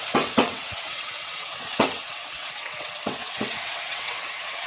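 Yogurt-marinated chicken sizzling as it fries in hot oil and ghee in a pressure cooker. A metal slotted spoon stirs it, clacking against the cooker's side about five times.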